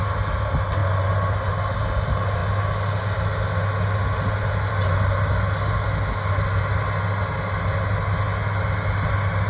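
Case IH 7140 Magnum tractor's turbocharged six-cylinder diesel engine running steadily under load as it pulls a big square baler through hay, a constant low hum heard from across the field. The sound changes abruptly just before the end.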